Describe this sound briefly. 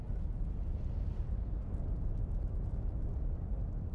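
A loud, steady low rumble with no distinct bangs or pops.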